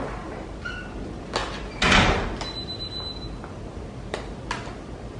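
A plastic sippy cup set down on a high chair tray with a knock, then scattered household knocks and clicks, the loudest a short scrape about two seconds in.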